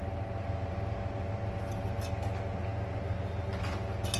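Steady motor hum, as of a fan or appliance running, with a few light clinks about one and a half seconds in and again near the end.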